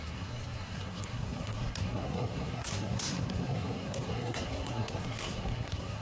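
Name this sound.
crackling noise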